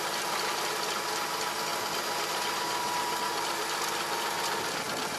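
Tractor-mounted Kobashi Gaia rotary ditcher cutting a ditch at a field edge: its spinning disc and gearbox give a steady, loud mechanical clatter with a constant whine over the ISEKI tractor's engine.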